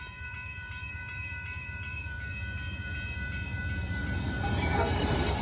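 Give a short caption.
Grade-crossing bell ringing steadily while an Amtrak passenger train approaches.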